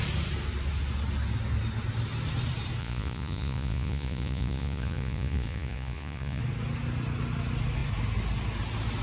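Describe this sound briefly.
Motor traffic driving through shallow floodwater: a steady low engine hum from passing trucks.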